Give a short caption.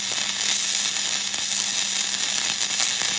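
Hobart Handler 140 wire welder running gasless flux-core wire in one unbroken arc: a steady crackling sizzle with spatter, the weld bead being laid without a stop. A faint steady hum sits underneath.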